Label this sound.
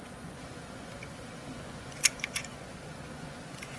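plastic bag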